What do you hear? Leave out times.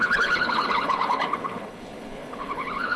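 Red panda giving a series of quavering, warbling twitter calls, about four in a row, over a faint hiss.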